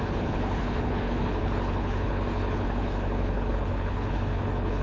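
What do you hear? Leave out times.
Car engine running steadily while driving up a steep road, with continuous road noise.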